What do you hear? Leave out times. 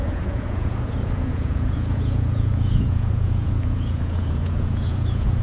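Street traffic ambience: a steady low rumble of motor traffic.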